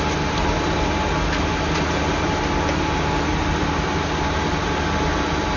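Steady flight-deck noise of a Boeing 747-400 taxiing after landing: a constant low hum and air hiss with a faint steady whine.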